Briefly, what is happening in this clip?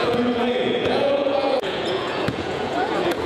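A basketball bouncing on a hardwood gym floor as it is dribbled and checked, with people's voices talking over it in the echoing hall.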